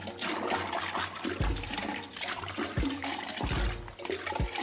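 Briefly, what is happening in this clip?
Toilet flushing: water rushing and splashing in the bowl while a hand pushes Mentos tubes into the drain.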